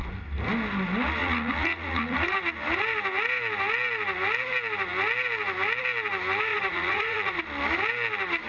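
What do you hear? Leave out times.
Carcross buggy's engine heard from onboard.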